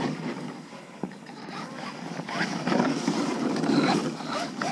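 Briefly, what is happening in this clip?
Electric RC monster truck running on snow: its motor whine rises and falls as the throttle is worked, over drivetrain and tyre noise.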